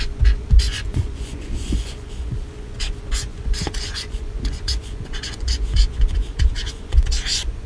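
Pen scratching in quick, irregular short strokes as someone writes and draws, faint, over a low steady hum.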